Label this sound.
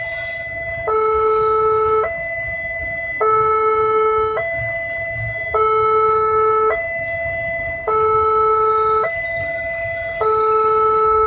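level crossing alarm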